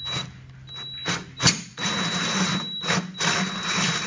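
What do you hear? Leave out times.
A drill spinning a hole saw into eighth-inch galvanized steel sheet, the teeth grinding on the metal over a steady high motor whine.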